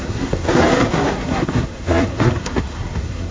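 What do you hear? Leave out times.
Scratchy rustling, rubbing and small clicks from hands working a track feeder wire into place at a model railroad layout.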